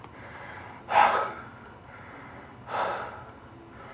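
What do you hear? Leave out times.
Heavy, labored breathing.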